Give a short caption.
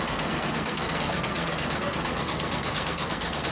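An early prototype herb harvesting machine running in the field.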